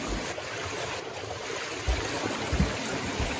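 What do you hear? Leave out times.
Mountain stream running over rocks, a steady rush of water.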